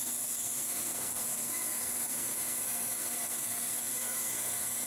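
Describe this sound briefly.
Pressure washer running, its water jet hissing steadily against the coil fins of a split-type air conditioner's indoor unit. The hiss swells and eases a few times as the jet is moved across the fins, over a steady machine hum.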